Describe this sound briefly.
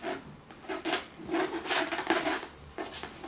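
A kitten playing with a feather wand toy: irregular scuffs, taps and rustles as its paws and the feathered toy scrape and slap on the floor. The scuffling comes in flurries.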